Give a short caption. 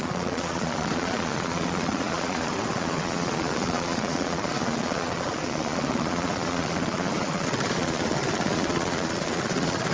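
Navy MH-60 Seahawk helicopter running on a carrier deck: its engines and turning rotor make a steady, dense noise.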